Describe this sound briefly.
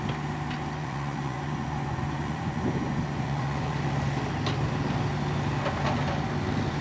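Caterpillar 304.5 mini excavator's diesel engine running steadily while the boom and bucket are worked, with a few short sharp knocks spread through.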